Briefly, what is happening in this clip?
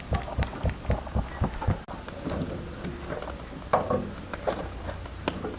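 Hands patting and pressing a folded, greens-filled flatbread dough on a floured wooden board.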